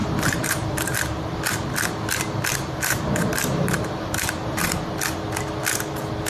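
A 3x3 Rubik's cube being turned by hand, its left face twisted over and over: a string of sharp plastic clicks, about three a second.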